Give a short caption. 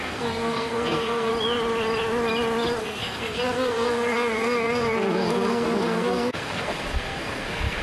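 A bumblebee buzzing in flight, its hum wavering up and down in pitch.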